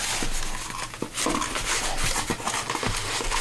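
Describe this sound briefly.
Cardboard product boxes being lifted out of a cardboard shipping case and set down in a stack: scattered irregular taps, knocks and scrapes of cardboard on cardboard.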